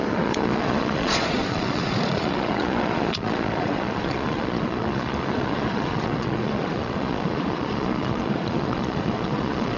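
Steady rushing of a flowing river's current, with a few sharp clicks, the loudest about three seconds in.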